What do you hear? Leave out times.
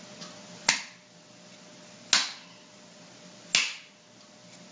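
Hand claps.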